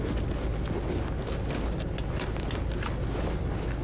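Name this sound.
banknotes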